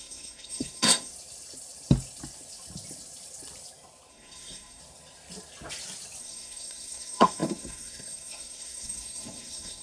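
Homemade glue-and-borax slime squelching wetly as it is kneaded and squeezed by hand over a glass bowl, with a few sharp sticky smacks.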